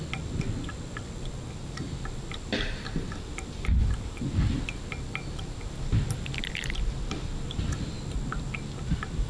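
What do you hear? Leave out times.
Pour-over coffee draining through a paper filter in a stainless dripper into a metal pot.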